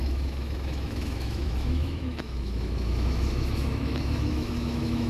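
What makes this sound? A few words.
bus engine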